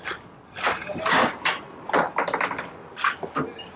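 Irregular knocks, clicks and scrapes of a metal paint tin being handled and its lid worked with a screwdriver, with a quick run of clicks about halfway through.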